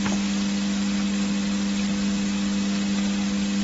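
A steady low electrical hum with a few faint overtones, unchanging in pitch and level, and one faint tick shortly after the start.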